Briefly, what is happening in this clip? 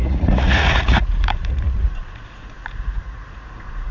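Wind buffeting the microphone.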